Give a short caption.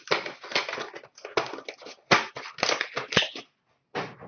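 Clear plastic shrink wrap crinkling and tearing as it is ripped off a sealed trading-card box and crumpled by hand.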